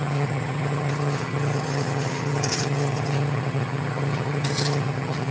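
Steady low electrical hum with several brief soft rustles, the loudest about two and a half seconds in, from hands handling saba bananas and their peels.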